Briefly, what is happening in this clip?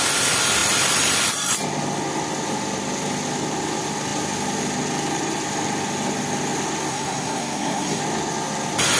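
A rough green stone held against a spinning wet grinding disc, a steady harsh grinding noise as the stone's outer skin is ground away before polishing.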